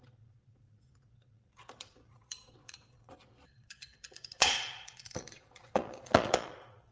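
Beetro TC0246 hand pop-rivet gun setting a rivet in an aluminium flashlight bracket: small clicks as the rivet is placed, then four sharp metallic clacks as the handles are squeezed, the loudest near the end.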